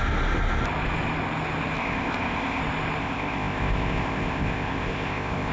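Drilling rig's engine running steadily, loud for the first second. After an abrupt change it becomes a steadier, quieter hum with a constant low drone.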